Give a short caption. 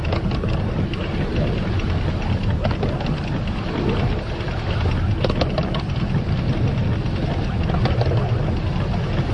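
A 15-inch-gauge steam train hauled by the locomotive River Irt running along the line: a steady rumble of wheels and running gear with many quick clicks from the track.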